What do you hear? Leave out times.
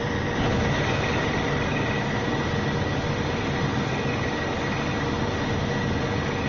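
Harrison metal lathe running steadily while screw-cutting a thread on a steel shaft.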